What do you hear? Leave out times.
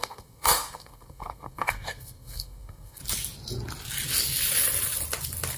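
Small plastic glitter and sequin containers being tapped and handled.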